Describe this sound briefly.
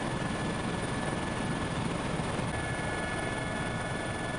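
Helicopter in steady cruise flight, heard from inside the cabin: a dense, even din from the rotor and engine, with thin high whining tones held steady over it.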